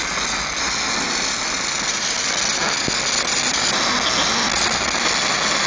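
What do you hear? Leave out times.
20W fiber laser marking machine engraving a black aluminium card.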